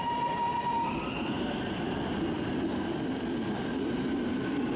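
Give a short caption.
Electric suburban train pulling out along the platform.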